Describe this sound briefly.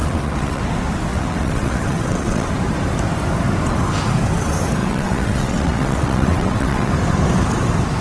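Steady low rumbling outdoor background noise.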